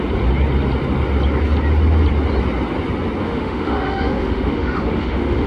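Sea waves washing steadily on the beach, with a low rumble swelling between about half a second and two and a half seconds in, and a few faint, short bird chirps.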